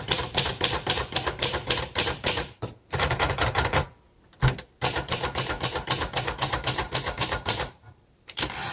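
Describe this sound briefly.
1956 Royal Quiet De Luxe manual typewriter being typed on.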